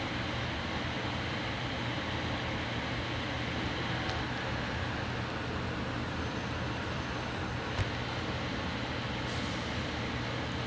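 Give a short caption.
Steady running noise of a driverless AirTrain JFK car (Bombardier ART 200) heard from inside while it travels along the guideway: wheel and track noise over a low hum.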